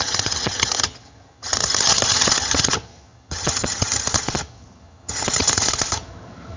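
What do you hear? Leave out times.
Stick-welding arc on steel angle iron, crackling with sharp pops and snaps.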